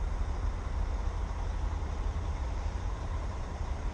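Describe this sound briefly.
A steady, choppy low rumble with an even wash of background noise above it; no single event stands out.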